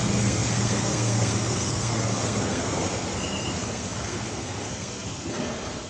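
Steady road traffic noise with a low engine hum, fading out over the last few seconds.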